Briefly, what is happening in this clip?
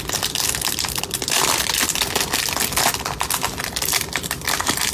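Plastic trading-card pack wrapper crinkling and crackling as hands twist and pull at it, trying to tear it open.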